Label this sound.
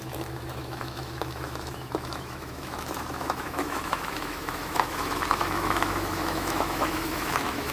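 vehicle engine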